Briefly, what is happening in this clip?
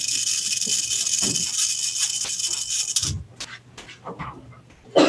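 A slow, deep inhalation through an incentive spirometer.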